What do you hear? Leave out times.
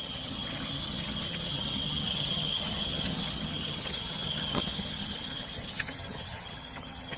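Coal-fired Accucraft Ragleth live-steam garden locomotive running with a steady hiss of steam and a constant high-pitched squeal.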